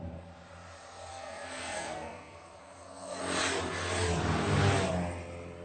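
A pack of Citroën 2CV race cars passing at speed, their small air-cooled flat-twin engines running hard. One swell comes about one and a half seconds in, and the main group goes by loudest around three and a half to four and a half seconds in, then fades.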